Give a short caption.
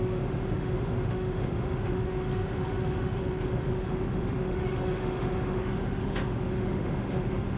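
Heavy truck engine running steadily.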